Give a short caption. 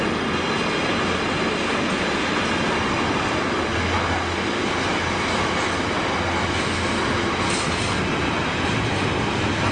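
Container flat wagons of a long intermodal freight train rolling past: a steady, even noise of wheels running on the rails.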